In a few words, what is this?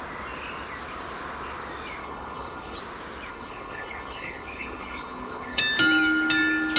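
crossing bell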